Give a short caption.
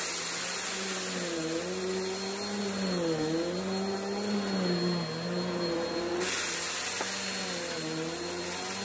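Upright vacuum cleaner running on carpet, pushed back and forth. Its motor hum dips and rises in pitch with each stroke, and the rushing air hiss grows louder and softer a few times.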